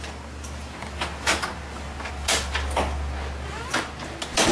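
A door being opened: several sharp clicks and knocks from the handle and latch, then a louder burst of noise lasting under half a second near the end, over a low steady hum.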